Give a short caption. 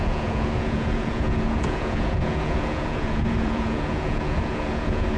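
Steady mechanical hum with a fan-like rush, broken by a few light clicks.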